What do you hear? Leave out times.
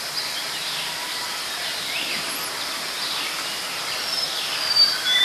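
Birds chirping in a dawn chorus over a steady high insect hum.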